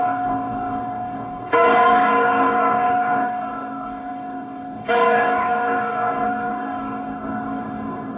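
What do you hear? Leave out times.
A bell tolling slowly.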